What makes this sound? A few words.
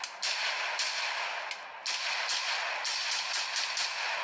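rifle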